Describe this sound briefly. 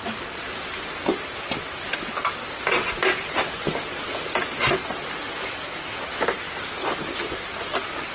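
Scattered sharp metallic clicks, clinks and knocks of parts being handled and fitted on a diesel engine's gear housing during reassembly. The louder knocks ring briefly.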